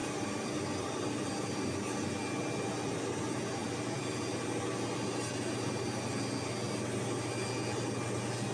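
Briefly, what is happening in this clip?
Woodstar CNC router running: its spindle and cutter grooving a white board make a steady mechanical noise.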